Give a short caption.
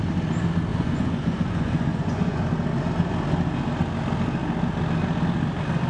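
Diesel locomotive approaching on street-level track, its engine giving a steady low drone.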